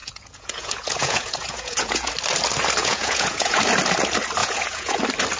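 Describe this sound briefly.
Water sloshing and splashing as a keepnet full of live fish is lowered into a pond.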